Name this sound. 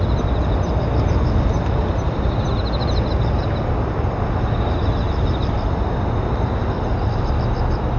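cricket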